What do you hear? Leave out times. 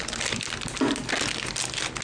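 Plastic ice cream wrapper crinkling as it is pulled and peeled open by hand, in a dense, continuous run of quick crackles.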